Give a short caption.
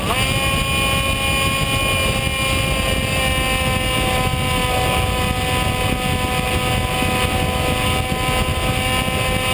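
Bixler model plane's brushless electric motor and propeller whining, heard from the onboard camera with heavy wind rush on the microphone.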